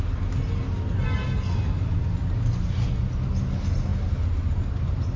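Steady low rumble of city street traffic, with a brief high-pitched tone about a second in.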